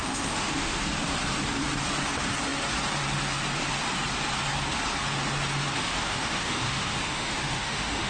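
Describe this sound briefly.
Model railway trains running on the layout: a steady rolling hiss of wheels on track.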